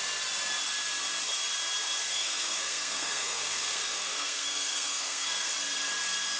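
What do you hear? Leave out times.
Small electric RC helicopter (E-sky Honey Bee V2 with wooden main blades) in flight: its electric motor whines steadily and the rotor buzzes, the whine wavering slightly in pitch as the throttle and blades work.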